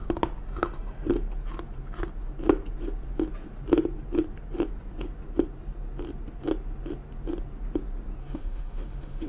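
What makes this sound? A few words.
clay chewing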